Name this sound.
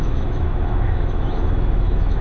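rumble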